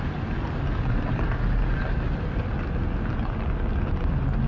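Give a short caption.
City street traffic noise.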